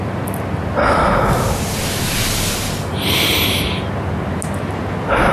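Soft close-up breaths from a man: a nasal exhale about half a second in and another near the end. Between them come a brief high hissing rustle and a faint click.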